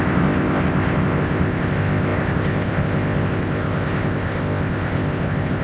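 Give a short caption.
Passenger train running slowly through a station, heard from an open viewing car.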